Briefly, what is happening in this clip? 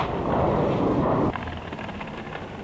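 Skateboard wheels rolling on concrete, with about four sharp clacks of the board popping and landing and the scrape of the trucks grinding along a concrete ledge.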